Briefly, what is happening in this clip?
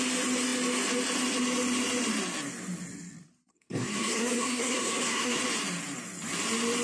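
Electric countertop blender beating liquid cake batter of eggs, sugar, milk and oil, its motor running at a steady high speed.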